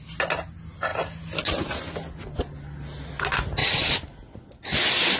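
Compressed-air hose being fitted to a leak-down tester's quick-connect inlet: a few clicks and knocks of metal fittings, then two short bursts of air hissing about a second apart, from the compressor line set to 100 PSI.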